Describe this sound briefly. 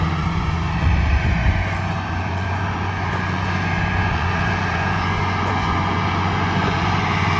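International Harvester 1486 tractor's turbocharged six-cylinder diesel running steadily under load, pulling a six-row planter. It grows gradually louder through most of the stretch as the tractor comes closer.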